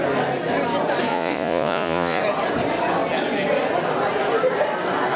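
Many people talking at once: steady crowd chatter in a busy room.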